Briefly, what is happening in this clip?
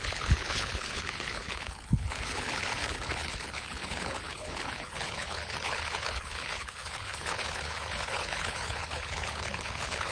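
Rain falling on an umbrella, heard from underneath.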